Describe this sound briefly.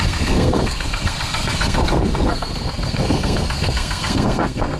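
Kubota RD85 single-cylinder horizontal diesel engine of a two-wheel hand tractor running steadily as the tractor is driven through the paddy on cage wheels.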